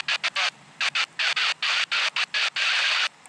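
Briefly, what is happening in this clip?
Low rumble of a freight train moving away.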